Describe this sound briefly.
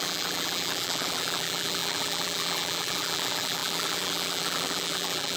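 Embroidery sewing machine running steadily at speed, its needle stitching fast through cloth held in a hoop.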